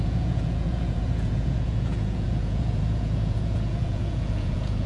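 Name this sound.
truck engine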